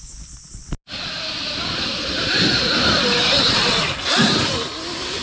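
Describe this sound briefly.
Electric dirt bike riding through a dirt trail corner: a hissing rush of motor and tyres scrabbling in loose dirt.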